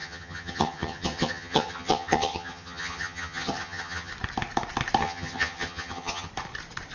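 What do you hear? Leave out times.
A utensil beating a runny mix of egg, mashed banana and honey in a bowl: quick, irregular clicks against the side of the bowl.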